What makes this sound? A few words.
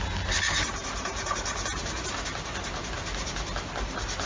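pen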